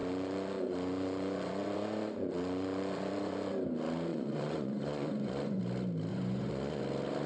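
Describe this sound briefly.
Mercury Sable wagon's engine revving hard during a front-wheel-drive burnout.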